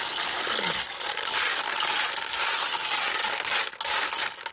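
Small hard-shelled snails being rubbed and tossed by hand in a metal pot, their shells clattering and grating against each other and the pot's sides in a dense, continuous crunchy rattle as they are worked together with seasoning.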